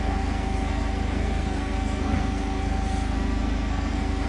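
Toyota forklift engine idling steadily, with a thin steady whine above it.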